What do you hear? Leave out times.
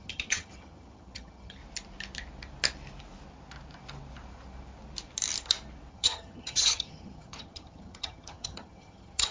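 Irregular metallic clicks and clinks of a ratchet wrench and tools working at the timing-chain sprockets of a BMW M54 engine.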